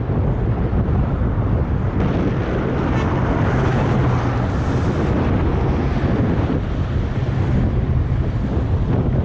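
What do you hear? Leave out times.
Steady wind rushing over an action camera's microphone as a mountain bike rides downhill at speed.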